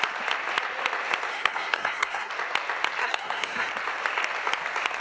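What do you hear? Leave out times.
Sustained applause from members of the legislature, many hands clapping.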